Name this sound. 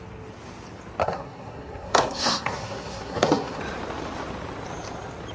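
glasses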